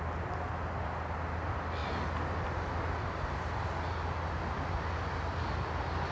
Limerick City, Co. Limerick, Ireland - walking south towards the wetlands
road traffic noise from Condell Road, propeller aircraft overhead, birds
18 July 2014, 14:26